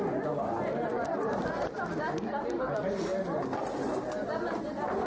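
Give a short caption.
Many voices talking at once without a break: a room full of people chattering.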